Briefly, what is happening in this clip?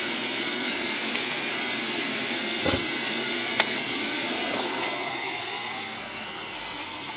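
Electric kettle heating to the boil.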